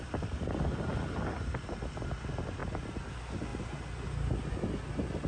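Wind buffeting the microphone over the running engine of a moving motorbike.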